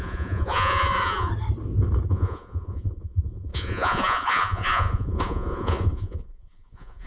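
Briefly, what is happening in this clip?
Riders screaming on a slingshot ride, over a heavy wind rumble on the ride camera's microphone.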